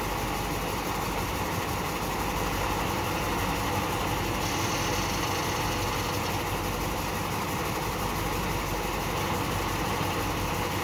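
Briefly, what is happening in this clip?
Diesel engine of heavy construction machinery running steadily.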